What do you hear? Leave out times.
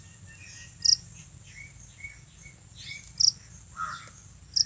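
Japanese burrowing cricket (Velarifictorus micado) singing.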